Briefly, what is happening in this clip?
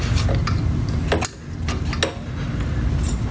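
Ratchet clicking in short, irregular runs, with metal clinks of the socket on the bolt, as a cylinder head bolt is loosened on a Harley-Davidson Shovelhead engine, over a steady low hum.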